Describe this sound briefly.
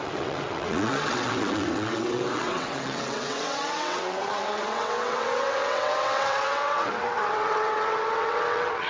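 Two supercars accelerating hard side by side, their engines climbing in pitch through several upshifts, each shift a brief dip before the next climb.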